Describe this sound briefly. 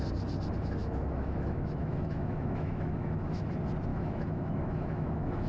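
Volvo B7RLE bus's diesel engine and ZF automatic gearbox running while the bus is driving, heard from inside the saloon as a loud, steady rumble.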